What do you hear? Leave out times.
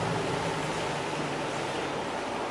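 Kobelco mini excavator's diesel engine running steadily.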